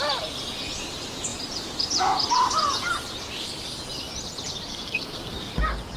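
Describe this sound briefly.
Songbirds chirping and calling in a forest ambience, with many quick high chirps and a few curving whistled calls.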